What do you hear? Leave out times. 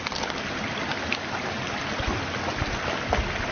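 Steady rushing of a flowing river.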